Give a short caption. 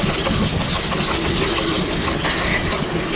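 Mountain bike riding a dirt trail: scattered clicks and rattles from the bike and its drivetrain over a steady low rumble of tyre and ground noise.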